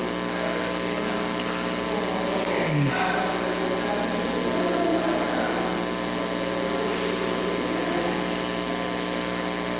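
Steady electrical hum with a faint background hiss, and a faint short noise about two and a half seconds in.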